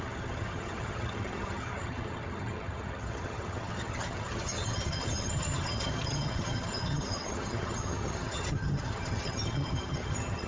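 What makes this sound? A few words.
wind chime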